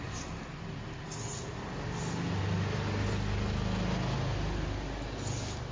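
TOTAL 5 m steel tape measure in a plastic case: faint brief scrapes as the blade is worked, then the blade retracts and its hook snaps against the case with one sharp click near the end. Under it, a low rumble swells and fades in the middle.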